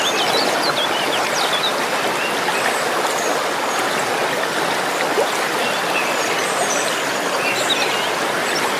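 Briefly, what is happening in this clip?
Steady rush of running water, with short high chirps and calls scattered through it.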